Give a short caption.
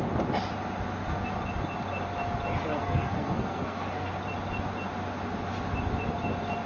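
Car running, heard from inside with the window down: a steady low rumble with a steady hum.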